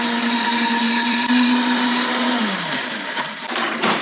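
Vita-Mix blender running, puréeing dried chiles, garlic, ginger and spices with water into a chile paste; its pitch steps up slightly about a second in. A second later it is switched off and the motor winds down with a falling whine, followed by a few light knocks near the end.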